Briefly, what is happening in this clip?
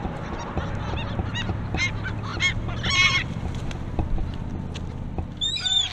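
Gulls calling.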